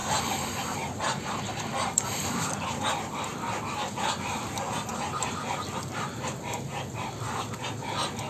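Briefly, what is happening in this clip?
Muscovy drakes making faint, breathy hissing calls, short puffs repeating over and over.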